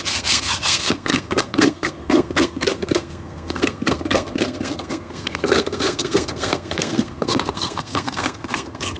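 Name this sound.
shoe scrubbing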